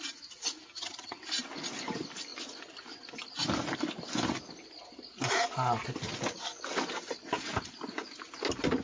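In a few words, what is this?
knife scraping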